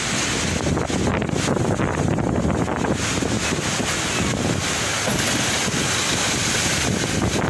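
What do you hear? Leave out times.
Wind gusting over the microphone in uneven surges, over the wash of sea waves breaking along the sea wall.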